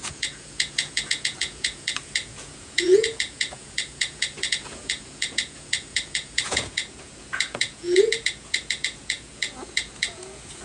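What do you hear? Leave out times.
iPhone on-screen keyboard clicks.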